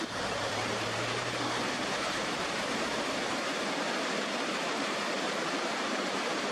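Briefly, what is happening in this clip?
Steady, loud rushing roar of Niagara's Horseshoe Falls, the water pouring down into the gorge.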